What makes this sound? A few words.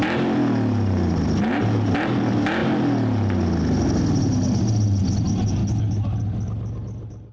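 car engine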